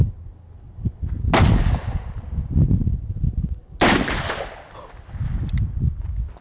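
.44 Magnum revolver fired twice, about two and a half seconds apart, each shot a sharp crack followed by a short trailing echo.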